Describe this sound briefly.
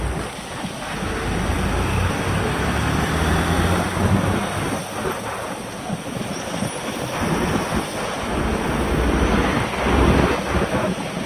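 Wind buffeting the microphone of a camera on a moving bicycle, with the noise of car traffic alongside.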